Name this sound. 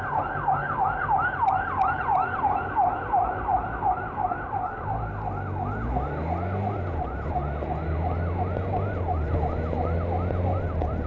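siren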